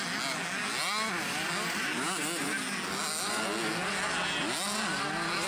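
65cc two-stroke motocross bikes revving hard. Several engine notes overlap, each one's pitch sweeping up and dropping again as the riders work the throttle and shift.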